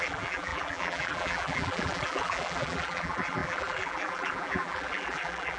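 Ducks on the canal water quacking, short calls scattered over a steady background noise.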